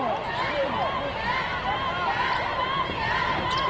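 Basketball game sounds: sneakers squeaking on a hardwood court in many short, overlapping squeaks that rise and fall in pitch, with a ball bouncing.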